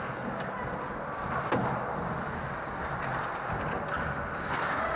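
Ice hockey play close to the net: a steady wash of rink noise and skates on the ice, with one sharp crack, the loudest sound, about one and a half seconds in, and a smaller knock near the end.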